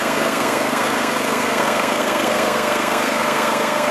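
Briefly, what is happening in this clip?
The Duerr wood splitter's small 5 hp engine catches almost at once and runs steadily, driving its new two-stage hydraulic pump.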